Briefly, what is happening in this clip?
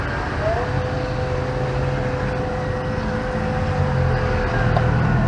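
A motor vehicle running nearby.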